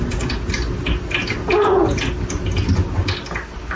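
A cat meows once, briefly and falling in pitch, a little under two seconds in, over faint scattered ticks.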